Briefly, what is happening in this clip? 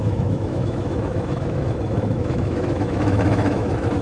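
A Cambodian bamboo train (lory) running steadily along the rails, its small engine giving a continuous low hum over the rough noise of the ride.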